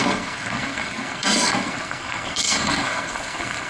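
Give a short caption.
Metal spatula scraping and stirring a finished potato curry in a kadhai over a faint steady sizzle.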